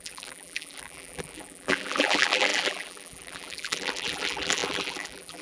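Water splashing and sloshing in a shallow stream in two bouts, the first starting about one and a half seconds in, as mud is washed off a motorcycle.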